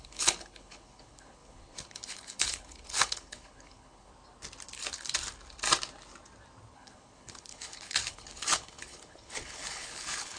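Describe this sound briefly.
Trading card packs of 2023 Upper Deck Goodwin Champions being torn open, the wrappers crinkling.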